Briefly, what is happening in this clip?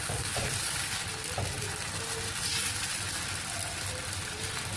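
Brown rice dosa batter sizzling on a hot cast-iron tawa as it is spread in circles with a ladle. The sizzle is steady and grows gradually quieter.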